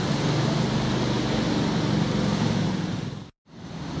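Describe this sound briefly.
Several go-kart engines running and revving together in an indoor kart hall, a steady loud engine din.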